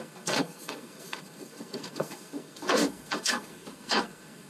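Plastic wheel-well liner being handled and pushed back into place: a handful of sharp plastic knocks and clicks, the loudest about three seconds in.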